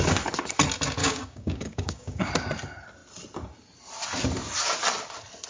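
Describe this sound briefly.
Seam tape being pulled off its roll in repeated ripping bursts, with the sailcloth crinkling under the sailmaker's hands.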